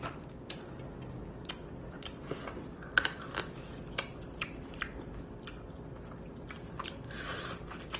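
Crab legs being eaten close to the microphone: irregular small clicks and snaps of shell being picked apart, with wet chewing and mouth sounds.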